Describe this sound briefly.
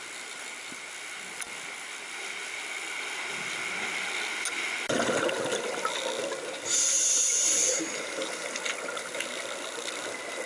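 Scuba regulator breathing underwater.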